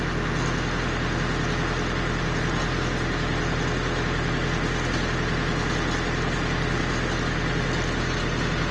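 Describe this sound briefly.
Tractor engine running steadily, driving a PTO winch through its driveshaft; an even, unchanging hum.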